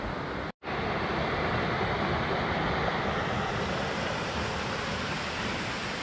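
Steady rushing of a forest mountain stream tumbling over a small rocky cascade. The sound drops out for a moment just over half a second in and comes back slightly louder.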